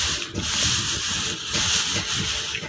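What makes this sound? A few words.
cat eating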